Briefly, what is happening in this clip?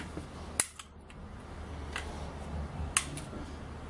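Small metal parts clicking and knocking as they are handled and set down on a wooden workbench while a magnet base is fitted to a tread depth gauge.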